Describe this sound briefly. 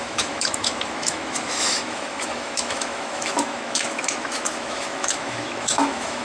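Close-up mouth sounds of people eating crispy fried pork and rice by hand.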